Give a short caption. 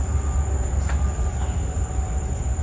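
Insects trilling steadily at a high pitch over a steady low rumble.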